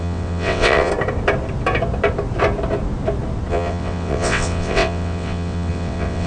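Scattered light metallic clicks and ticks as the engine oil drain plug, fitted with a new crush washer, is threaded by hand into the oil pan of a Unimog U1300L, bunched in small clusters, with a faint steady hum underneath.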